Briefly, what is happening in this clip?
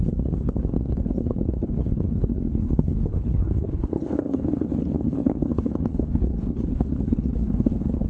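Atlas V rocket in flight: a deep continuous rumble broken by sharp crackling pops.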